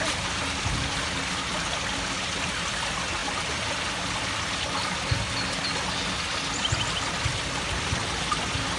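Small stone-lined creek's water running steadily, a continuous even rush.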